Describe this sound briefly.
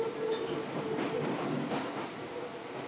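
Inside a moving commuter train car: a steady rolling rumble with a held hum, and a few sharp knocks of the wheels over rail joints.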